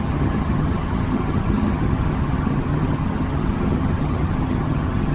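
Tokyo Metro 8000 series train running between stations, heard on board: a steady rumble of wheels on rail with a faint steady hum.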